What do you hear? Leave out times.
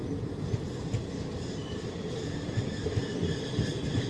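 Passenger train coaches running past on the rails, with steady clickety-clack of the wheels over the rail joints.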